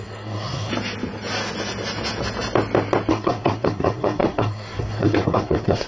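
A plastic rearing box full of flake soil and rotten leaves being jolted against the tabletop in quick succession, about seven knocks a second for two seconds, then a second shorter run after a brief pause, shaking the substrate down so it settles through the box. Softer rustling of the loose substrate comes before the knocks.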